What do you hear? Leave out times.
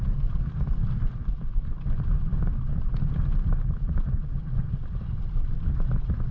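Wind buffeting the microphone of a mountain biker's camera during a descent over snowy, rocky ground, with the rolling noise of the bike underneath.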